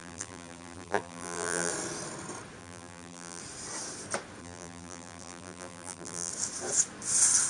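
Hobby knife blade drawn lightly along a steel ruler, scoring paper, in two scraping strokes with a few sharp clicks as the knife and ruler are set down. Near the end, a loud rustle as the paper sheet is slid around on the cutting mat.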